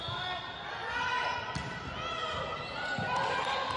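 Volleyball play on a hardwood gym floor: short sneaker squeaks and scattered thuds of feet and ball, mixed with indistinct shouts from players, in a large gym.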